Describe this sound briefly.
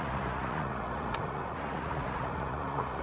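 Road traffic.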